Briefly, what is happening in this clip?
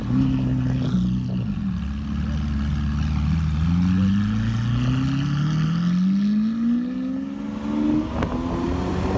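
Car engine running steadily while driving through city traffic, its pitch dipping and rising with throttle and gear changes.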